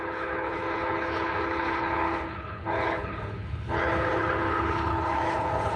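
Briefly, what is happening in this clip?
Amtrak passenger train's horn sounding the grade-crossing signal.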